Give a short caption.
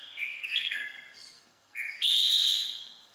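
Red-whiskered bulbul singing.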